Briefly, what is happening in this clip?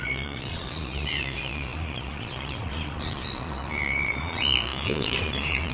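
Dawn chorus of songbirds: many short overlapping chirps and trills, with a few louder calls, over a low steady rumble.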